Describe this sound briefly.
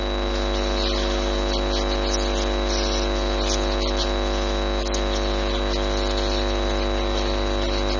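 Steady electrical hum made of several even, unchanging tones, with faint scattered ticks and clicks over it.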